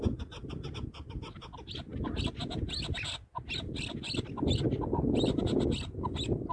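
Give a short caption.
Chukar partridges calling in long runs of rapid, repeated notes.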